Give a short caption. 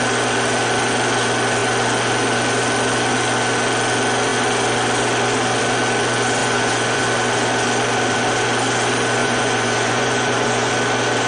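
Film projector running: a loud, unchanging motor whir with a low hum and a thin steady high tone.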